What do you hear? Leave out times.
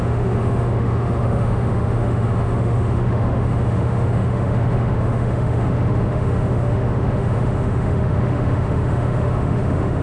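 Inside a 2008 New Flyer D40LFR diesel bus on the move: a steady, unbroken engine drone with road and tyre noise.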